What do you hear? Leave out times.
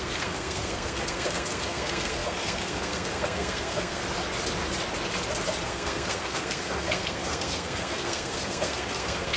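Heavy rain falling steadily on a house rooftop, a dense hiss full of individual drop impacts.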